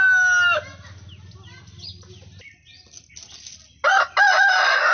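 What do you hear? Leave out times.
Roosters crowing.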